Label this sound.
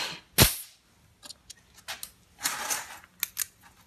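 motorcycle engine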